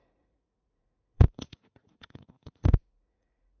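Sharp clicks and crackles from a faulty microphone connection as it is handled, clustered between about one and a half and three seconds in, with the loudest clicks at the start and end of the cluster.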